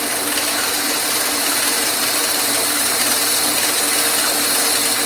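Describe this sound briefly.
Atlas metal lathe running steadily.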